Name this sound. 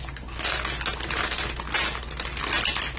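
plastic bag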